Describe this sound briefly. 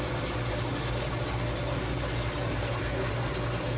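Reef aquarium sump and plumbing running: a steady rush and trickle of flowing water over a constant low hum.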